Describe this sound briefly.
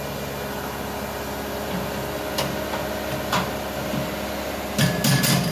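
Thomas 243HD turbocharged skid steer engine idling steadily, with scattered sharp metallic clinks and clanks of a chain being handled against the steel bucket.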